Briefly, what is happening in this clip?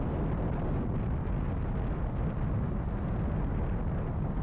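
Vitacci XMT 250 motorcycle running steadily at road speed, with wind rushing over the microphone.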